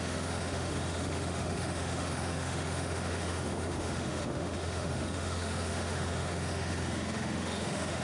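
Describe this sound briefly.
Engine of a water-tanker fire truck running steadily at idle, under a broad hiss from a hose spraying water onto smouldering trash.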